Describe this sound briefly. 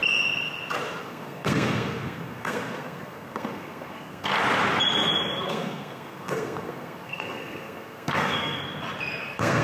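Basketball bouncing and thudding on a hardwood gym floor at irregular intervals, each impact ringing on in the hall's echo. Short high sneaker squeaks come in now and then.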